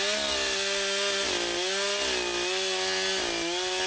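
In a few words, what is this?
chainsaw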